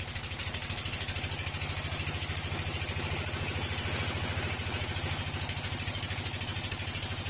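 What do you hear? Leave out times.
An engine running steadily at a constant speed, with a strong low hum.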